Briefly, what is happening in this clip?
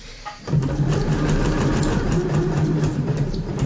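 Electric sewing machine running at a steady speed, its needle stitching through a paper practice sheet.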